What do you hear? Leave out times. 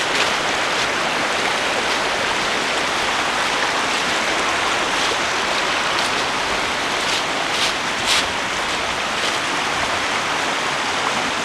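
Steady rushing of a nearby stream.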